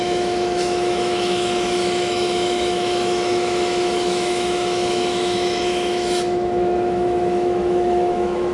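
Drum sander running with a steady hum while a thin hardwood veneer piece is fed through, its sanding hiss stopping suddenly about six and a half seconds in as the piece comes off the drum; the motor keeps running. The pieces are being sanded to final thickness in repeated passes.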